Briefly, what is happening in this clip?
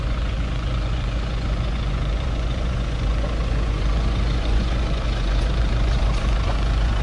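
Engines of off-road 4x4s working on a muddy trail.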